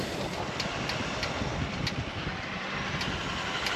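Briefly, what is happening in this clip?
Chevrolet Silverado pickup driving through soft sand while towing an 8 m boat: the engine drones steadily under load beneath a continuous rush of tyre and wind noise.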